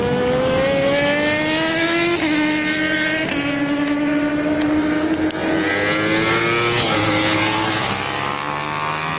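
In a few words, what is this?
motorcycle engine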